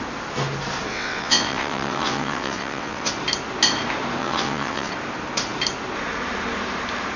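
Spoon clinking and tapping against a bowl now and then, about eight light, separate clicks spaced irregularly over a faint steady hum.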